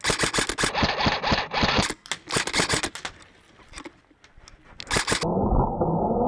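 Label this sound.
airsoft gun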